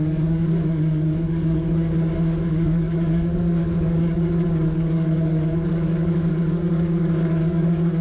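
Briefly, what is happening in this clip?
Multirotor drone's electric motors and propellers buzzing steadily and loudly, the pitch dipping briefly now and then as the craft adjusts its flight.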